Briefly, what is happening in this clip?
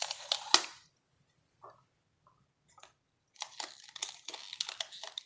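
A thin clear plastic candy wrapper being torn open and crinkled by hand, with the foil-wrapped Hershey's Kisses inside rustling as they are handled and pulled out.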